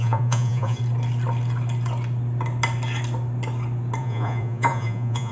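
Metal spoon stirring a thick sauce in a ceramic bowl, scraping and clinking against the bowl's side about six times, the loudest clink just over four seconds in.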